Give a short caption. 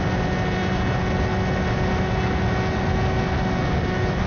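Electric motor and propeller of an S800 FPV flying wing running at a steady throttle: a constant whine over rushing air, heard from on board.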